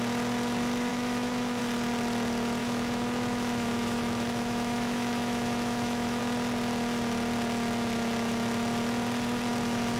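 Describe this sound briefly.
DJI Mavic Pro quadcopter hovering, its propellers making a steady bee-like buzzing hum whose pitch wavers slightly.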